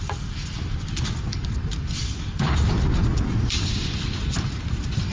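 A wrestler's body hitting the wrestling ring: one heavy thud on the ring about two and a half seconds in, followed about a second later by a sharp crack, with smaller knocks scattered around it.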